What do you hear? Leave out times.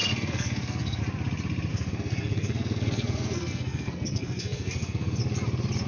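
Busy bird-market ambience: an engine running steadily close by, under many short, high chirps from caged songbirds.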